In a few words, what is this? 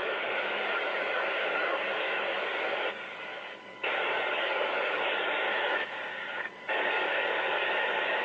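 police scanner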